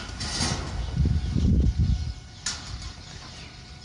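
Hands handling loose potting soil in a cut-open milk carton close to the microphone: low soft thumps and rustles, loudest about one and a half seconds in, with one sharp click near the three-second mark.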